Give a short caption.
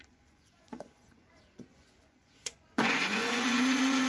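Electric mixer grinder with a steel jar grinding ginger, garlic and green chilli with a little water into a paste. After a few light clicks from the lid and jar being handled.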